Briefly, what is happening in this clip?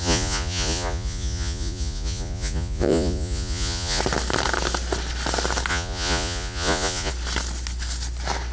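Blocks of dried baking soda being broken and crushed by hand in a plastic tub: dry, crumbly crunches and sharp cracks in irregular bursts, with powder crumbling between them.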